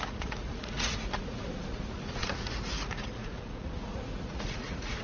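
Scattered light clicks and rattles of kitchen handling, in small clusters, over a steady low background hum.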